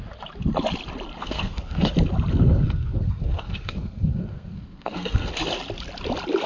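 Wind buffeting the microphone while a large hooked brown trout thrashes and splashes at the surface of the creek. The splashing grows heavier and brighter from about four and a half seconds in.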